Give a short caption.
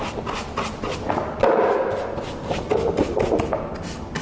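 Small hog-bristle brush scrubbing a wet plastic engine cover in quick back-and-forth strokes.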